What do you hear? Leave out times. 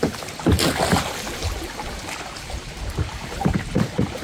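Kayak paddling: paddle blades dipping and splashing in the water, with scattered knocks of paddle on hull.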